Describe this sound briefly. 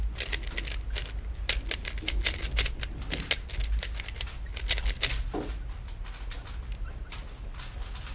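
A 3x3 speedcube being turned by hand during blindfolded execution: rapid runs of plastic clicking from the layer turns, in bursts with short pauses between them.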